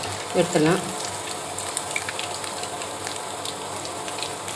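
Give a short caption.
Chicken pakoda deep-frying in hot oil in a kadai: a steady sizzle with scattered crackles and pops, stirred now and then with a slotted spoon.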